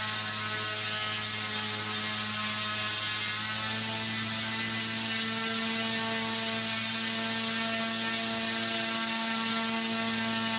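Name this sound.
brushless motor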